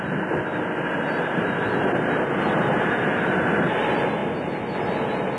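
Steady rushing and rumbling of an inflatable boat under way in rough sea: its outboard motor, wind on the hull and slapping spray blending into one even noise.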